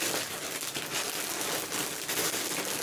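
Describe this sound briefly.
Clear plastic bag crinkling as it is folded over and pressed down into a cardboard box, with a couple of brief pauses.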